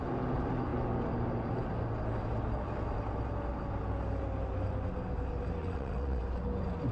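Renegade Mini electric ATV's motor whining as it rides, the whine falling slowly in pitch, over a low rumble of wind and tyres on the concrete deck.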